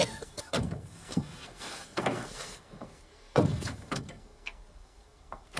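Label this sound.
rowboat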